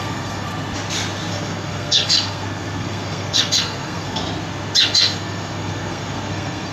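House sparrow chirping: a faint chirp about a second in, then three quick pairs of chirps about a second and a half apart, the last pair the loudest, over a steady low hum.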